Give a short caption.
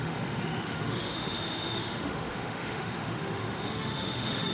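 Steady background noise, with a few faint short wiping strokes as a whiteboard is erased.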